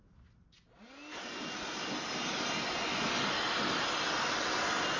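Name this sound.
leaf blower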